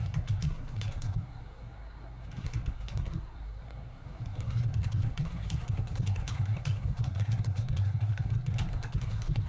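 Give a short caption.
Fast typing on a computer keyboard.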